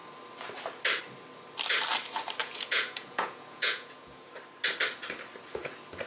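Marinated fish being laid by hand onto onions on a parchment-lined metal baking tray: irregular short wet slaps, crackles and taps, about a dozen, thickest around one and a half to three and a half seconds in.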